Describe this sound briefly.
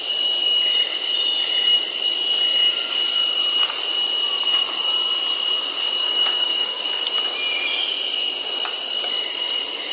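Rainforest insect chorus: a steady, unbroken high-pitched drone in several tones at once, with a few faint clicks and faint distant calls underneath.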